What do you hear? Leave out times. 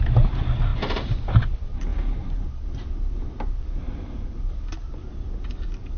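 Needle-nose pliers and fingers working the small wire leads and terminals of a GM HEI distributor's ignition coil: light metal clicks, taps and plastic scrapes.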